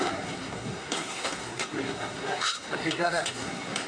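Steel ladle scraping in a metal pot of cooked rice and clinking against the pot and a steel thali plate while rice is served, with several sharp metal clinks.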